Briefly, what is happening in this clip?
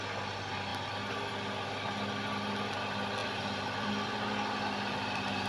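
Caterpillar D6R XL bulldozer's diesel engine running hard.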